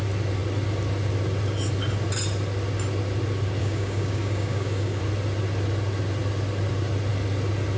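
A steady, loud low hum from the kitchen cooking equipment, with a few light clicks of a silicone spatula against the wok about two seconds in as the squid stir-fry is stirred.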